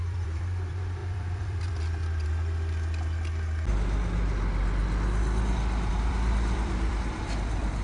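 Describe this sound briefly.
Heavy construction machinery diesel engines running steadily with a deep low hum and a few faint clanks.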